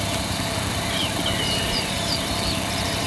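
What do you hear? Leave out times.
Steady low hum with many short, high bird chirps scattered throughout.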